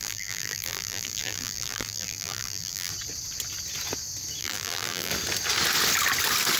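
Rustling and crackling of ferns and dry palm fronds as a wire-mesh fish trap is hauled out of the undergrowth. It starts faint with a few single clicks and grows louder over the last couple of seconds, over a steady high hiss.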